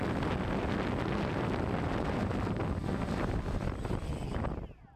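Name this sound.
drone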